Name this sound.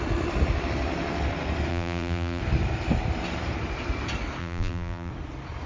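tractor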